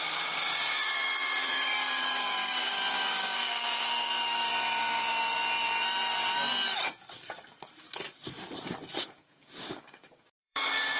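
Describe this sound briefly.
Cordless circular saw cutting through wood-fibre board.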